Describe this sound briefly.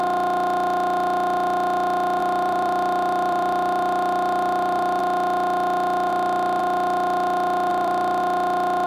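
A steady, unchanging drone of several held tones at different pitches, at a constant level throughout.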